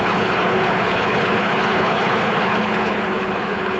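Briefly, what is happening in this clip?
Steady motor-vehicle engine and road noise.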